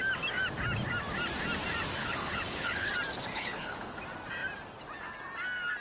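A flock of birds calling, many short honking calls overlapping, over a steady rushing noise; the sound fades out near the end.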